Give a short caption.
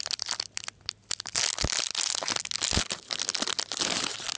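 Plastic packaging crinkling and tearing as it is handled and pulled open by hand.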